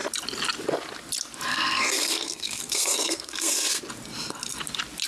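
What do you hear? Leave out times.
Close-miked eating sounds: chewing, smacking and crunching of meat, soup and rice.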